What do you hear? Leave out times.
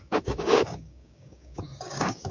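Handling noise from a phone being moved and set down on a table: scraping and rubbing against the microphone.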